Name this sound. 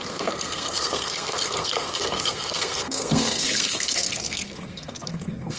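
water tap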